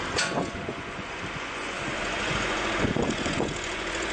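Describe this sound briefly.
John Deere 710D backhoe's diesel engine running under hydraulic load as the boom, dipper stick and bucket are cycled, its note changing a few times as functions are worked. Occasional short knocks are heard over it.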